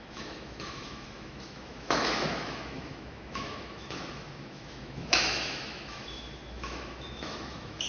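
Badminton racket strings hitting a shuttlecock during a rally: two loud sharp hits about three seconds apart, each echoing through a large hall, with lighter hits from the far end in between. Brief squeaks of shoes on the court mat come between the shots.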